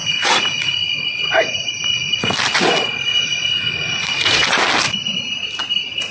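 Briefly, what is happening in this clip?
Crickets and other insects trilling steadily in high, unbroken tones.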